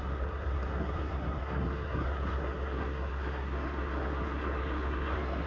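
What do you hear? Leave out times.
Pakistan Railways diesel-electric locomotive's engine running steadily with a deep hum.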